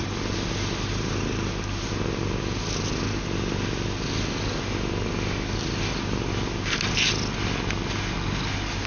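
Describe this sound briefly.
Black-and-white domestic cat purring steadily while kneading a fleece blanket.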